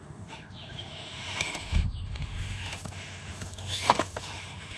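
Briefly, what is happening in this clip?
Axial SCX24 Bronco micro crawler clambering over rocks: its tyres and hard body knock, clack and scrape irregularly on the stone.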